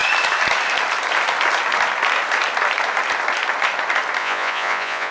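Small crowd applauding: many hands clapping, starting suddenly and holding at a steady level.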